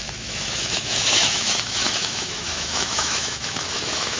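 Crinkling and rustling of a white bag being handled over a tub of potting soil: a dense run of small crackles that grows louder about a second in.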